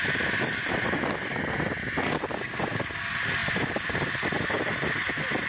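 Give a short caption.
Maize combine harvester running at full working speed, a loud steady mechanical din. Ears of corn rattle and knock as they tumble from its raised hopper into a trailer.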